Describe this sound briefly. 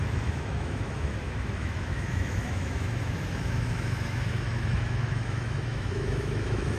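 Outdoor street ambience: a steady low rumble of road traffic.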